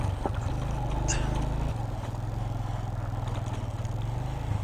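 Motorcycle engine running steadily on a rough gravel track, its note changing about one and a half seconds in.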